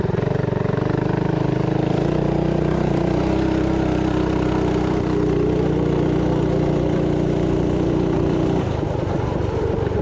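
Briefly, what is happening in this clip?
Doodlebug mini bike's small single-cylinder engine running under load on a ride, its pitch climbing as it accelerates and dropping back when the throttle is eased, several times over.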